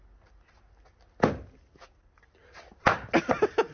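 An axe blow striking wood once, sharp and loud, about one and a half seconds in. About three seconds in comes a quick run of short sounds, about seven a second.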